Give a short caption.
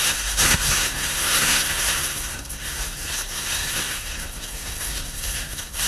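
Rustling and scraping handling noise inside a parked car's cabin.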